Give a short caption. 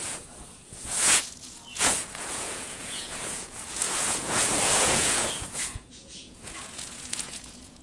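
Irregular rustling and scratching on a terry towel as a baby Indian palm squirrel scrabbles and paws at the cloth, with a few sharp clicks.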